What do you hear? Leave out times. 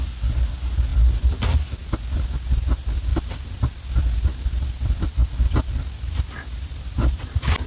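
A steel untipped flex fountain-pen nib scratching and ticking across paper in many short strokes during cursive writing, over faint low thumps of the hand resting on the desk.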